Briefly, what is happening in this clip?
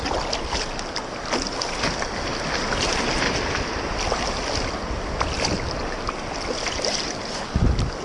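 Paddle strokes and small splashes of choppy seawater against a kayak hull, over a steady rush of wind on the microphone.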